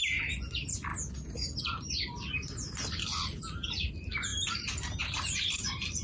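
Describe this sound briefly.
Small birds chirping, with many short high calls throughout.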